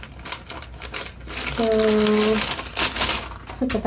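Tissue paper and paper packing crinkling and rustling in irregular bursts as it is handled, loudest about three seconds in. A short hummed 'mm' sounds a little after halfway.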